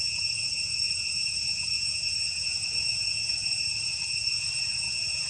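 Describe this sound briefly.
Insects calling in a steady, unbroken shrill chorus that holds one high pitch throughout, over a low steady rumble.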